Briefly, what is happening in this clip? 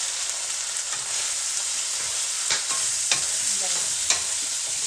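Mushrooms and onion sizzling in a hot nonstick wok, stirred with a wooden spatula that scrapes and knocks against the pan.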